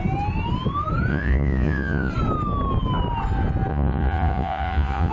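Wailing siren on a children's fairground ride, rising over about a second and a half, falling more slowly, then holding one steady tone for the second half. Steady low background noise runs under it.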